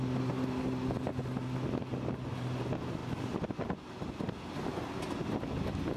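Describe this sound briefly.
Tuk-tuk engine running steadily under way, heard from the open passenger cab with wind and road noise.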